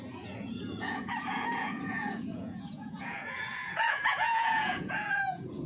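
Several roosters crowing, their calls overlapping. The loudest crow comes about three and a half seconds in and is held for over a second, over a steady low background rumble.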